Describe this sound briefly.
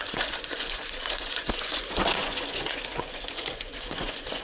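32 mm gravel bike tyres rolling over a dirt and gravel trail: a steady crunchy crackle full of small pops and ticks from grit under the tread.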